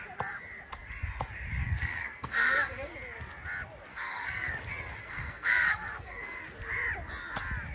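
Crows cawing over and over, several calls overlapping, over a low background rumble.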